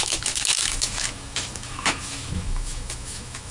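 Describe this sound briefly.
Plastic-foil wrapper of a trading-card pack being torn open and crinkled.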